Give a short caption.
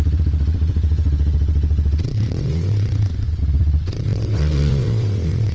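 Hero Xpulse 200's single-cylinder engine idling steadily.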